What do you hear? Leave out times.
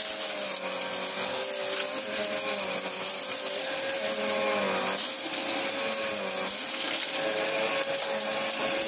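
Upright vacuum cleaner running steadily over carpet. Its motor pitch wavers a little with each push and pull, and there are occasional sharp ticks of debris going up into the machine.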